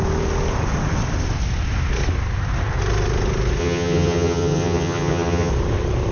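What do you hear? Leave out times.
Four-stroke kart engine, heard onboard, running hard on track: its pitch climbs slowly along each straight and drops away briefly as the throttle is lifted for the corners, several times over.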